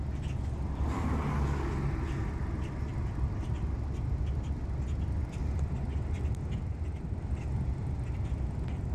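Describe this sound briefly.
Street traffic: a steady low rumble of city road noise.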